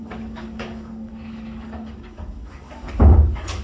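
A single heavy thump about three seconds in, followed by a sharp click, over light clicks and rustles of handling.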